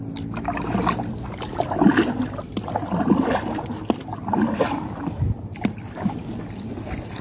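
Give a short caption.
Water splashing and sloshing in irregular strokes, as of someone moving through water along a line of lobster traps.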